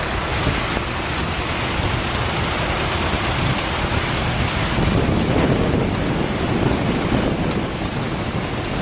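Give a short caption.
Engines of a procession of old farm tractors running as they drive past, under heavy wind rumble on the microphone. The sound stays loud and steady throughout.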